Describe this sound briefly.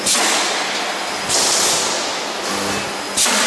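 Machinery of a pressed-steel transformer radiator production line cycling.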